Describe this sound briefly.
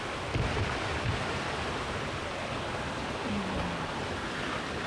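Water running and splashing down a rocky, wooded hillside in small streams, a steady rushing hiss.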